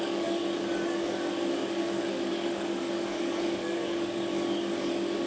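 Steady mechanical hum: one constant tone over an even hiss, unchanging throughout.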